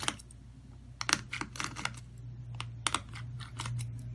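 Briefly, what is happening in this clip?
Irregular small clicks, taps and scrapes of a hand tool and fingers on the plastic housing of a Samsung Galaxy A02s being taken apart.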